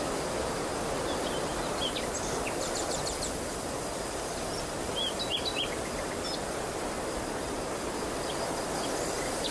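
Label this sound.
wind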